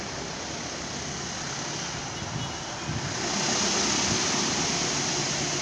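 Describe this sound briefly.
Diesel locomotive hauling a long-distance passenger train approaching and passing at speed.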